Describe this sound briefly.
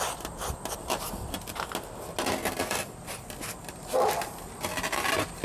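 Cloth rubbing and wiping over the surface of a large planter: a long run of irregular scrubbing strokes.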